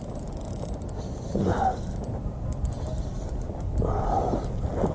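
Spinning fishing reel being wound in while the rod is bent into a hooked fish, giving a creaking, geared mechanical sound over a steady low rumble.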